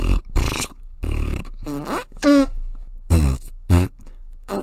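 A sentence spoken in Flatula, a constructed language of farts: a string of about nine short fart-like sounds, some raspy and some with a pitch that bends up and down.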